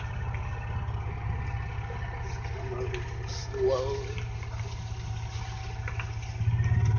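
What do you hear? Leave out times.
A small ride-on vehicle's motor running as it is driven slowly over grass, a steady low hum with a whine above it that grows louder in several stretches and eases back in between.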